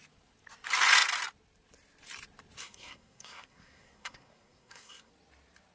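A small spoon scraping and dabbing thick wet paste into a plastic mould. One loud scrape comes about half a second in and lasts about half a second, followed by several faint short scrapes and dabs.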